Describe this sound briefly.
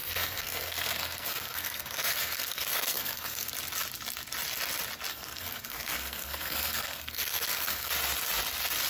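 Plastic poly mailer bag crinkling and rustling in irregular bursts as hands grip and pull at it to open it.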